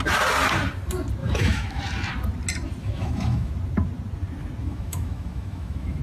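Hands rubbing and scraping against the metal parts of a manual laminating press, followed by a few light metallic clicks and ticks that thin out to faint handling noise.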